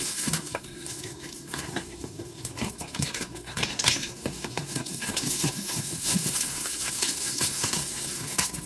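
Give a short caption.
Popcorn kernels popping in hot oil in a covered pot.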